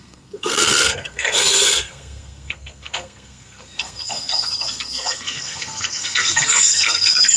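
Footsteps crunching and scraping over loose quarry rubble, with small stones clinking. There are two louder crunches about a second and one and a half seconds in, then a run of quick small clicks and scrapes.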